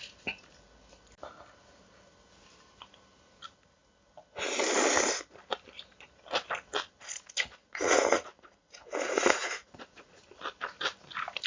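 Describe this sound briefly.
Close-miked chewing and crunching of yeolmu kimchi noodles and bibimbap, with many small crisp bites.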